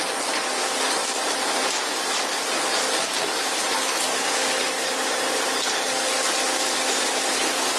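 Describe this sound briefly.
Deck noise of a pole-and-line tuna fishing boat: a steady rush of water and wind over a constant machinery hum, with scattered sharp clicks and knocks.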